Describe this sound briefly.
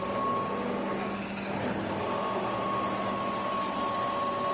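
2008 Thermwood CS-45 CNC router running a program with no workpiece on the table: the spindle turns at 12,000 rpm with a steady whine while the gantry drives move, their hum shifting as moves start and stop.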